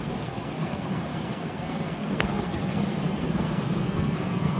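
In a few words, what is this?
stream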